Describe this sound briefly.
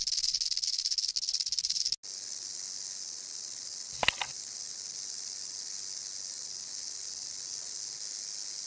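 Rattlesnake rattling: a steady, dry, high buzz in three stretches.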